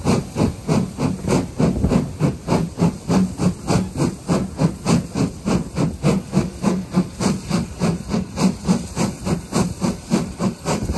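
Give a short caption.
1887 Lancashire & Yorkshire Railway Class 25 steam locomotive No. 52044 working under steam.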